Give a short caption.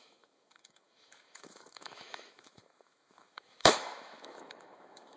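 Ruger P89DC 9mm semi-automatic pistol firing ten shots, each trailing off in a long echo.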